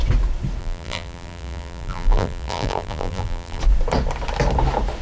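Handling noises while a lamp is being adjusted: scattered light clicks and a few soft knocks, the strongest about two seconds in and again about three and a half seconds in, over a faint low rumble.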